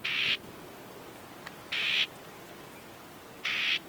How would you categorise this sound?
Soundscapes > Nature